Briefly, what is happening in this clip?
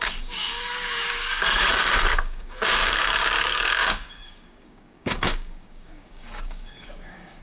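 Cordless impact driver driving screws into wooden roof framing: two long hammering bursts, the first after a short spin-up, with a few knocks of lumber around them.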